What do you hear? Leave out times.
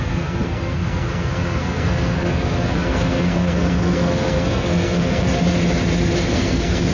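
A train passing.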